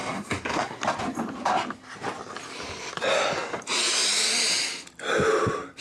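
Light knocks and rustling as a man moves down into a small boat cabin. About four seconds in he takes a long, deep sniff of the cabin air through his nose, then breathes out.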